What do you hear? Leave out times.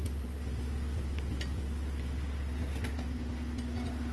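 Steady low machine hum under a hiss.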